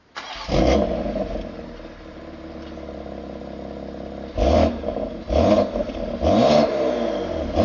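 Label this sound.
car engine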